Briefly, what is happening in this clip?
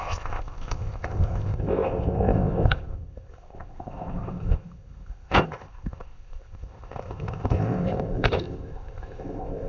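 Underwater sound of water moving against a diver's camera.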